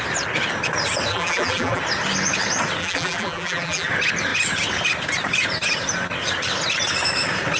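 Many caged songbirds chirping and calling at once, a dense scatter of short high chirps over a steady background hum of the shop.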